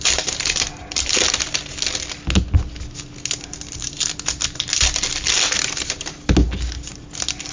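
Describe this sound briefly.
Foil Panini trading-card packs being torn open and crinkled by hand, in irregular bursts of rustling, with a few soft thumps as packs and cards are handled and set down.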